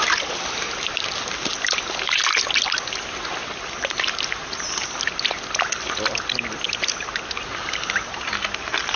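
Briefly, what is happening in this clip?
Hands splashing and sloshing in shallow stream water while a turtle is gutted and rinsed, with trickling and irregular small splashes, a few of them sharper and louder.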